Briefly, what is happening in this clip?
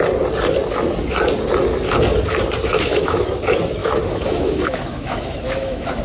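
A cow being hand-milked: squirts of milk hitting a metal pail that already holds frothy milk, in a quick, irregular run of strokes.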